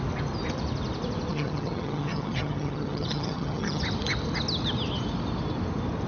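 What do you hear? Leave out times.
Ducks quacking faintly in short runs of calls, over a steady low background hum.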